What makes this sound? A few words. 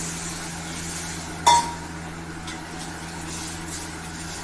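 steel bowl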